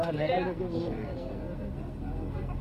Drinking tea in ed-Damazin. Almost everywhere you can drink tea on the streets of Sudan. Black tea or, like here, kirkede (hibiscus), hot or cold. Healthy and delicious.